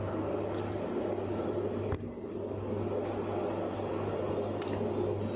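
Steady rushing noise with a low hum from a gas burner heating the stacked aluminium idli steamers, with a few light metal clinks as the idli plates are handled.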